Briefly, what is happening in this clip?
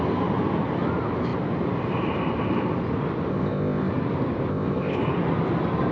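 Alstom AD24C diesel-electric locomotive running light toward the listener.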